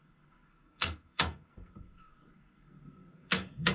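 Torque wrench clicking as it reaches its set torque on the propeller-shaft thrust bearing's set screws: two pairs of sharp metallic clicks, one pair about a second in and another near the end.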